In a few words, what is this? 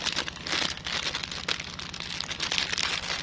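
candy wrapper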